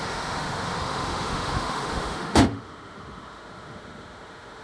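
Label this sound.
car engine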